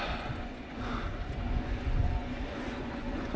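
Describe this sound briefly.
Mountain bike riding fast down dry dirt singletrack: steady wind rush on a chin-mounted action camera's microphone over tyre rumble and bike rattle.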